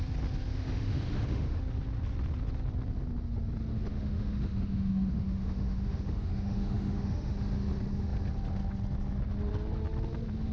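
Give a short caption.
Kawasaki Z1000's inline-four engine running at steady high revs under way, with heavy wind rush across the helmet.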